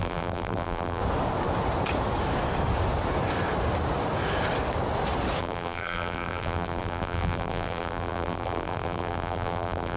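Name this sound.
wind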